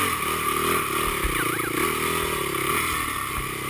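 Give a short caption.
Honda TRX450R quad's single-cylinder four-stroke engine under race load, its revs climbing and falling again and again as the rider accelerates, backs off and shifts.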